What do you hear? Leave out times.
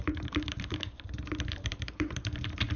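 Typing on an Iron165 mechanical keyboard with a brass plate and Gateron Black Ink V2 linear switches: a fast, steady stream of keystrokes.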